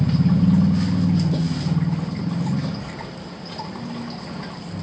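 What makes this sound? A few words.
engine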